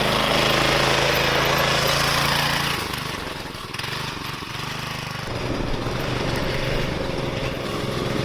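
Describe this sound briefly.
Small single-cylinder engine of a Yerf-Dog 3203 go-kart, a governed 6.5 hp on its stock jet, running under load as the kart is driven, its note rising and falling with the throttle.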